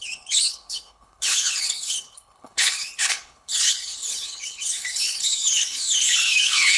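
Hydrogel water beads boiling off against a red-hot metal ball, giving high-pitched warbling squeals and hiss. Short bursts come each time the ball touches the beads, then the squealing runs almost unbroken from about four seconds in as the ball is pressed down among them.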